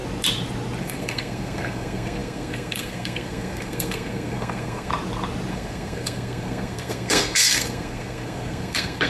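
Close-miked eating of steamed mussels: scattered small clicks and wet mouth sounds as the shells are handled and the meat is chewed. Two louder sharp sounds come close together near the end, as a mussel is taken from its shell at the mouth.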